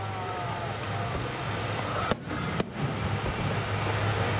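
Fireworks display: a steady noisy outdoor rumble as shells climb, broken by one sharp fireworks bang a little past two seconds in, with the sound cutting out briefly twice just after it.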